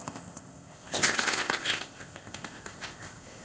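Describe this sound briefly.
Frothy egg-white pisco cocktail poured from a metal cocktail shaker into a glass.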